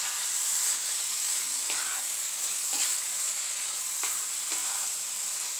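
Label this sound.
frying pan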